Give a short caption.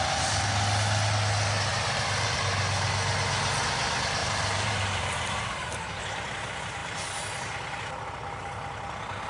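Detroit Diesel Series 60 14.0-litre inline-six turbo diesel of a Freightliner Columbia semi tractor running while the truck is driven, its note rising and falling.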